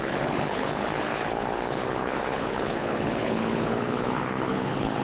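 Several 140cc air-cooled pit bike engines racing around the track. Their overlapping engine notes each rise and fall in pitch as the riders accelerate and shift.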